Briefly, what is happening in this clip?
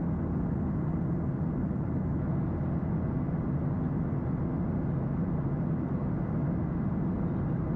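Steady in-flight cabin drone of a Boeing 737-800, heard from inside the cabin beside the engine: its CFM56-7B turbofans and rushing air, a deep even noise with a faint steady high whine on top.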